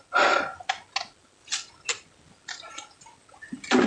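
A few faint, brief splashing and handling sounds from a large snakehead being grabbed by hand out of shallow swamp water, with short clicks in between and a louder splash near the end.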